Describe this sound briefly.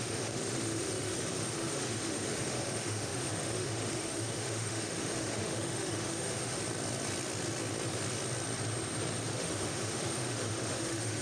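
Hughes light helicopter running steadily on the ground with its main rotor turning, a warm-up run after a cold-engine start.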